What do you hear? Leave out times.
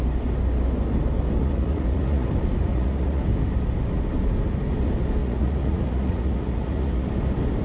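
Steady low road and engine rumble inside a moving car's cabin on a smooth highway.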